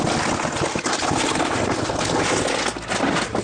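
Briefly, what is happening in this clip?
A tall cardboard shipping box being pulled open and handled: irregular rustling, crackling and scraping of cardboard and plastic wrap.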